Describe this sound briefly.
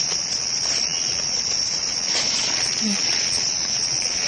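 Steady high-pitched drone of insects, with a few faint rustles and clicks from dry leaf litter being handled.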